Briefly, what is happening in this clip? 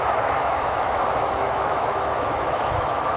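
Steady high-pitched buzz of insects over an even background hiss and low rumble.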